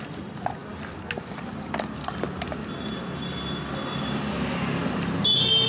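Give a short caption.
Wet squelching and scattered clicks of a bare hand kneading chicken pieces in thick chilli masala in a steel bowl, over a low steady hum.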